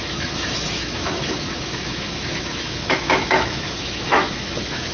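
Food frying in oil in a skillet on the stove, a steady sizzle. A few sharp knocks and clicks sound over it, three close together about three seconds in and one more a second later.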